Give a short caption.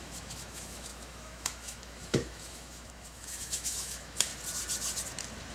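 Hands dusting flour and working wheat noodle dough on a wooden cutting board: soft rubbing and brushing.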